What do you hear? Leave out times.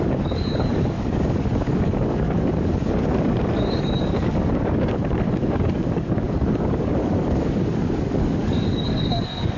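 Wind buffeting the microphone, a steady rumbling rush that flutters in level.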